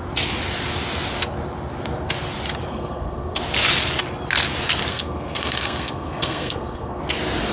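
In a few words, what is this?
spray can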